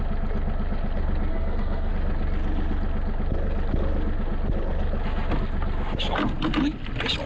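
40 hp outboard motor running steadily at trolling speed, a low even drone with a regular pulse. Three sharp clicks come in the middle, then a cluster of knocks and clatter near the end as the motor's drone fades away.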